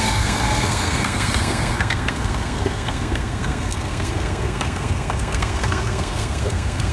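Brass HO-scale Union Pacific 4-8-4 FEF-3 model locomotive running along the track: a steady low rumble of its motor, gears and wheels, with scattered light clicks of wheels crossing rail joints.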